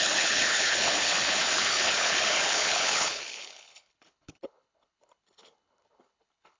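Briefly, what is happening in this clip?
Jigsaw with a metal-cutting blade running as it cuts a sheet of galvanized steel.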